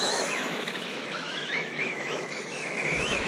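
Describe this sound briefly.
FTX Outlaw RC buggy's brushless electric motor whining, its pitch rising and falling again and again with the throttle, over tyres crunching on gravel.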